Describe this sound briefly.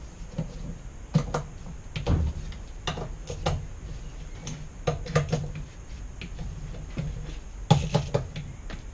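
Scattered metal clicks and knocks of hand tools working on a seized compressor clamped in a vise.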